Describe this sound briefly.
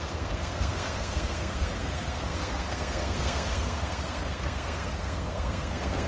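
Wind buffeting the microphone as a steady low rumble, over a continuous rushing wash of sea water.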